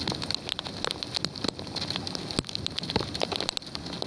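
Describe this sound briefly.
Heavy storm rain pouring down, with many sharp taps of drops striking a nearby surface.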